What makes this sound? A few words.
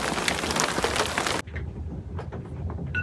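sleet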